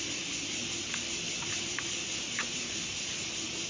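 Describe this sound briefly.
Steady, high-pitched drone of insects, with a few short sharp clicks or snaps.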